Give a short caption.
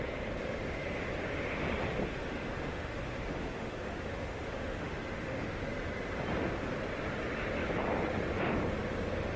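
Motorcycle engine running steadily while riding on a wet road, mixed with road and wind noise.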